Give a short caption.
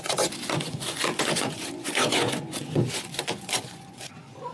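Protective plastic film crackling as it is peeled off a laminate panel, with scattered clicks and knocks of handling.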